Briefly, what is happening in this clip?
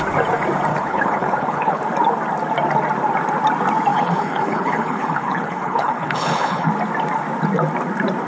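Underwater sound of a scuba diver breathing through a regulator.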